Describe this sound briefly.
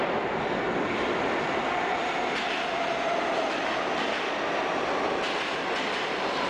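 New York City subway train running along the platform: a steady, loud rumble of wheels on rail with faint high squeals and whines gliding in pitch.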